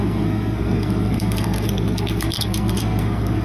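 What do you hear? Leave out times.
Steady low hum of an electric fan running.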